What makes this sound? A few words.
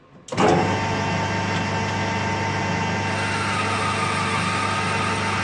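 lathe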